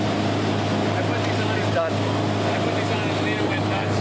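Ski boat's engine running steadily at towing speed, a constant low drone under the hiss of the churning wake and wind.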